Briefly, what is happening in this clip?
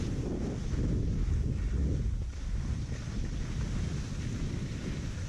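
Wind rushing over a GoPro HERO5 Black's microphone as a skier runs downhill, with the skis sliding on the snow.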